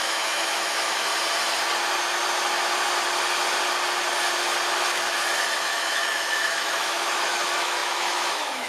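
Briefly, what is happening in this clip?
Vertical bandsaw starting suddenly and cutting a rusty steel piece: a steady hiss of blade on metal over a steady motor hum.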